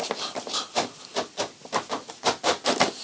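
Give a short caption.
Hands pressing and patting a plastic tank cover down onto a BMW R1250GS, pushing it until its clips snap in.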